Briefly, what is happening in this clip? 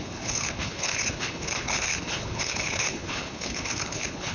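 Scissors making a run of small faint snips through folded stiff craft felt, trimming it down.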